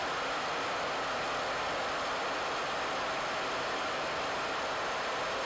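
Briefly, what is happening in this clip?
A conventional milling machine running a friction stir processing pass: its rotating tool is plunged into an aluminium 5083 plate, stirring silicon oxide powder into the metal as it traverses. The noise is loud and steady.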